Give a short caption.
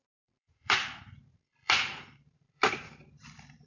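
Axe blows on wood.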